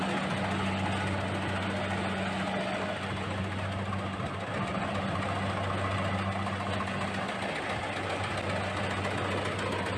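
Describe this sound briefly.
Kubota rice combine harvester running as it cuts through standing rice: a steady low engine drone under the clatter of the machinery.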